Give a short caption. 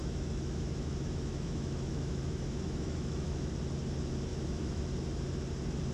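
Helicopter in steady flight: rotor and engine running with an even, unchanging drone.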